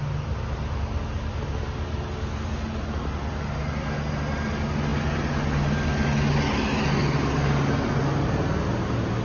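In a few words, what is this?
traffic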